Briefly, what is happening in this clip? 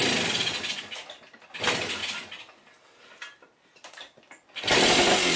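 Kawasaki F7 175cc two-stroke dirtbike engine being started.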